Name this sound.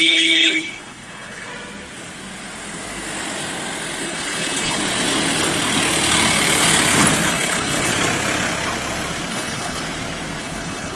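truck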